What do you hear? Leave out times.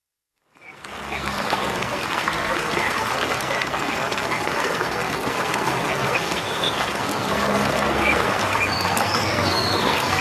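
Outdoor ambience.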